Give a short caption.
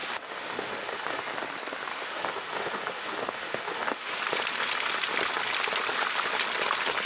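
Rain falling on gravel and plants.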